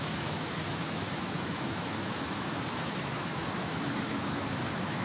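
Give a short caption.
Steady high-pitched insect chorus that goes on without a break.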